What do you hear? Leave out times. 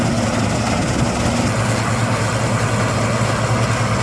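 New Holland TX62 combine harvester running steadily while harvesting wheat: a constant diesel engine drone under a broad rush of machinery noise.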